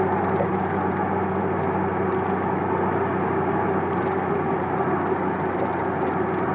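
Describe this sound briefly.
Ford Focus RS with a Stage 1 tune, its exhaust note heard from the rear of the car while driving: a steady drone at an even engine speed over road and wind noise.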